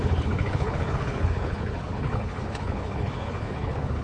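Steady low engine rumble of street traffic, with a faint click about two and a half seconds in.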